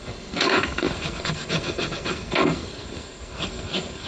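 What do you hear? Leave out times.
Graphite pencil scratching on sketchbook paper in short strokes, faint, with a few louder scratches.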